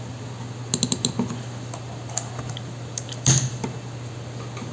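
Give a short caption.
A few scattered computer key taps and clicks as a score is entered on the scoreboard's web control page.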